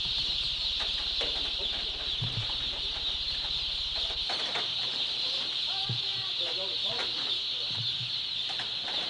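Dense, steady peeping chorus of thousands of young chicks crowded on a brooder-house floor, a constant high-pitched din. A low hum underneath stops about halfway through.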